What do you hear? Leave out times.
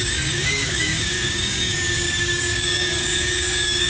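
Electric ducted fans on a self-balancing wooden board running with a high whine, their pitch wavering as the PID controller speeds them up and slows them down to keep the board upright.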